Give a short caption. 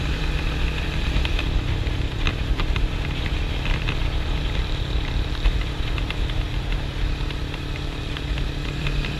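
Suzuki motorcycle engine running at a steady road speed, heard from on board the bike, with wind and road noise over it.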